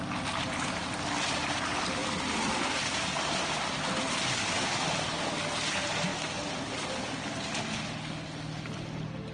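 Motorboat engine running at a steady pitch, with water rushing and splashing close by and wind on the microphone.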